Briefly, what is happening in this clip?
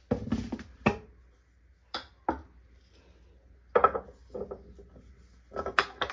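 Glass storage jars being set down on a shelf and nudged into a row: scattered clinks and knocks of glass on glass and on the shelf, coming in short clusters.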